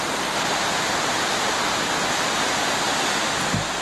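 Mill Creek in full flood, carrying about 3,500 cubic feet per second, rushing past as a steady broad noise of turbulent water. A brief low bump sounds about three-quarters of the way in.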